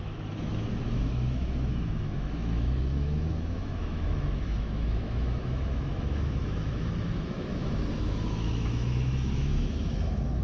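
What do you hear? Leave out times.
Scania city bus engine running as the bus drives along.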